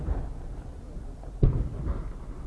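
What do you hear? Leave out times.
Aerial firework shells by Marugo bursting.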